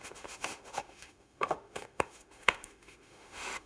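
Small cardboard box being opened and a PoE power injector taken out of it: a few sharp taps and clicks, then a brief sliding rustle near the end.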